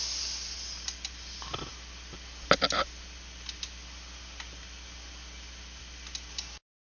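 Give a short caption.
Computer mouse clicking, a scattering of sharp single and paired clicks over a faint steady electrical hum.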